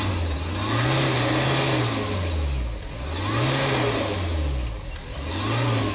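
BMW 520d (G30)'s 2.0-litre four-cylinder turbodiesel revved three times with the car standing still, the engine note rising and falling back each time, the first rev held longest.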